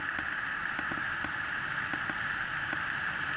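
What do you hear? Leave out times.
Steady rush of wind and tyre noise from a mountain bike rolling fast on a paved road.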